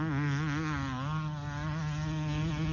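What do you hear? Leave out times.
Dirt bike engine running under throttle.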